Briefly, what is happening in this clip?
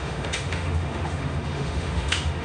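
A person chewing a mouthful of rice and chicken liver.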